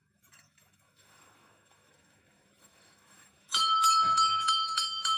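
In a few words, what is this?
bell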